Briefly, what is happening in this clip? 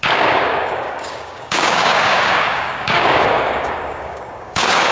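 Shotguns firing at clay targets.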